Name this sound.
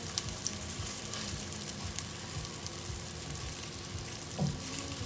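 frying pan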